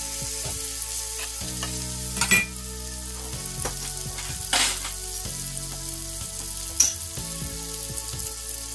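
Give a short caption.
Steaks and garlic sizzling steadily in hot fat in a nonstick frying pan, with a metal spoon clinking and scraping against the pan at irregular moments as the fat is basted over the meat.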